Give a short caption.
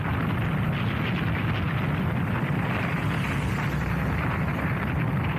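Motorcycle riding at a steady speed: the engine drones evenly under wind rushing over the microphone.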